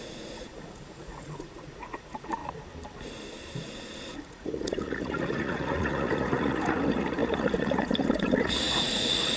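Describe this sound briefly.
A scuba diver breathing through a regulator.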